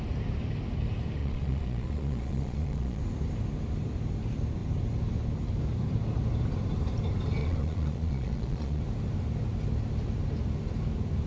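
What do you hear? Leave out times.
Tugboat's marine diesel engine running steadily under towing load, a deep unbroken drone with a hum of water churning.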